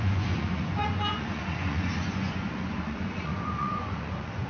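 Background motor-vehicle noise: a steady low engine hum, with a short horn toot about a second in.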